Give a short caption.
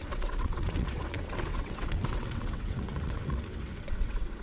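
Mountain bike rolling along a forest trail: tyres crunching and crackling over dirt and leaves with rattles from the bike, over a low rumble of wind on the camera microphone.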